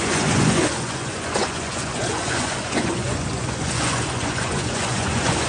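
Outdoor waterside ambience: wind buffeting the microphone over the wash of the sea against the pier, with a few faint knocks.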